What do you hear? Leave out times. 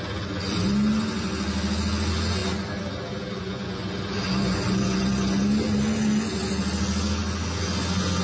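Cummins ISBe 6.7 inline-six turbodiesel of a rear-engined Agrale MT17.0 LE city bus, heard from on board, running under load.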